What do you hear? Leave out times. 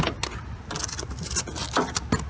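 Tape being peeled off the window frame around a window air conditioner.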